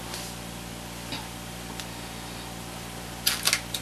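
Light handling noises of bars of soap and the wooden wire soap cutter: a few faint ticks, then a quick cluster of sharp clicks near the end as a bar is set down, over a steady low hum.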